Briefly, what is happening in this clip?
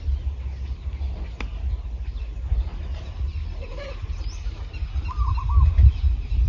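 Wind rumbling on the microphone.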